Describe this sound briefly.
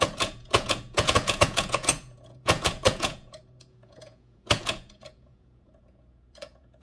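1925 AEG Mignon 4 index typewriter being typed on: quick runs of sharp mechanical clacks as its keys are pressed and the type cylinder strikes the paper, coming in irregular clusters with short pauses between.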